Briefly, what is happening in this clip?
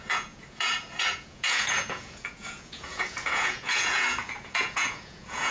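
Steel EMT conduit and a hand conduit bender clanking and scraping on a concrete floor as the tubing is worked and bent: an irregular string of sharp metallic clinks and knocks, with a few short stretches of scraping.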